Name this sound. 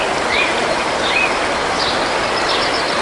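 river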